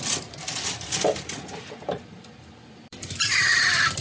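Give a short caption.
A black-and-tan Shiba Inu vocalizing.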